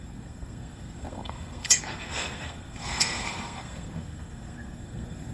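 A man's breathing and sniffs in a pause between tearful words, with a sharp click about two seconds in.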